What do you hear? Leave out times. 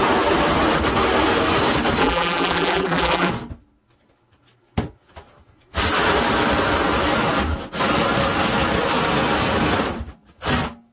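Ryobi 18V One+ brushed cordless reciprocating saw with a metal-cutting blade sawing through a metal bathtub.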